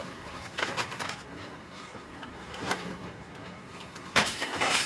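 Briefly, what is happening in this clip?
A television being crushed: continuous cracking and crunching as it breaks apart, broken by many irregular sharp cracks.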